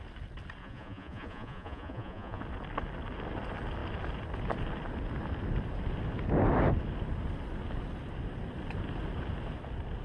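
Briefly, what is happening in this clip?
Mountain bike riding fast down dirt singletrack: wind rumbling on the bike-mounted camera's microphone, tyres running over dirt and the bike rattling with many small clicks over rocks and roots.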